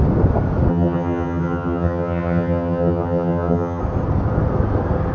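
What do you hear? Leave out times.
Space Shuttle orbiter rolling out on the runway after touchdown.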